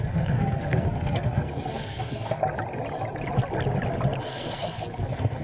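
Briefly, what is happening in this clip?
Scuba diver breathing through a regulator, heard underwater through a camera housing.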